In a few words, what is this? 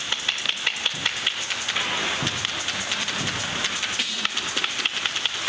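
scissors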